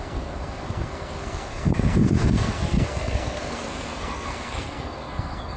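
1:10 scale RC rock crawler with motors on the axles, running as it climbs a dirt slope. About two seconds in there is a loud burst of low rumbling that lasts about a second.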